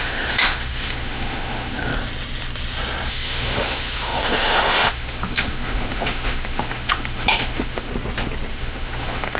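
Refried pinto beans sizzling gently in a cast iron skillet, with a few light clicks of a utensil against the pan and a brief louder rustle about four and a half seconds in.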